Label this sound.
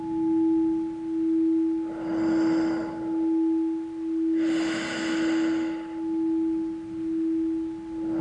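singing bowl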